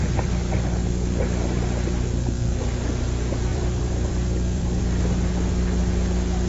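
Steady electrical mains hum on the soundtrack, with a few faint ticks in the first second and a half.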